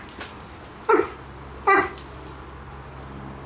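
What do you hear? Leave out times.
A dog barking.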